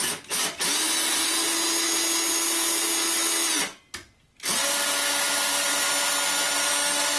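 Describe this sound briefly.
Cordless drill driving a tap to cut M3 threads in holes in a metal enclosure panel. It runs in bursts: a few short spurts.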